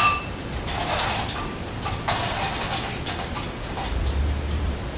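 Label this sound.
kitchen timer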